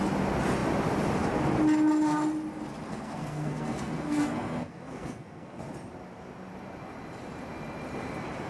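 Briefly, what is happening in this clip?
Hong Kong double-decker electric tram running past close on a curve, its steel wheels rumbling and squealing on the rails amid street traffic noise.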